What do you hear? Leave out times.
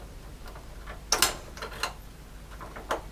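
Irregular clicks and rattles of power connectors and their wires being worked loose and pulled off inside a metal computer chassis.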